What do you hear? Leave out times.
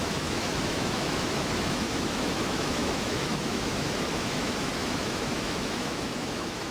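Steady rushing of a torrent of whitewater, the flush of water released from a timber driving dam, pouring down a rocky creek.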